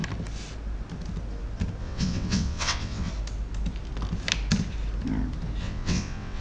Sound effects > Other mechanisms, engines, machines
20250515 1807 keyboard phone microphone
atmophere, field, recording